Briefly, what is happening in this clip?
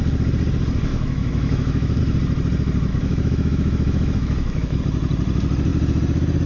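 Honda Africa Twin's parallel-twin engine running steadily as the motorcycle is ridden along a rough dirt trail.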